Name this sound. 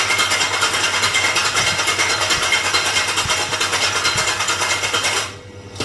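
cocktail shaker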